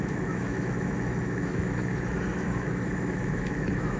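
Steady low background hum, as of a room fan or air-conditioning unit, with no distinct handling clicks standing out.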